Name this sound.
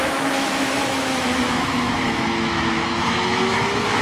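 drag motorcycle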